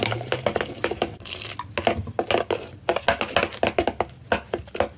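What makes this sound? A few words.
slime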